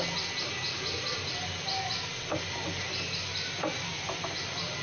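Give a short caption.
A hand kneading a wet prawn pakora batter of gram flour, rice flour and chopped onion in a glass bowl: soft squishing with scattered sharp clicks. Behind it, a high chirping in quick trains of pulses keeps starting and stopping.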